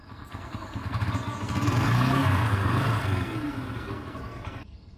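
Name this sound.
door knock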